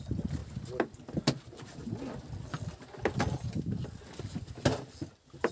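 Irregular sharp knocks and clatters on a small fishing boat, several of them a second or so apart, over a low rumbling background.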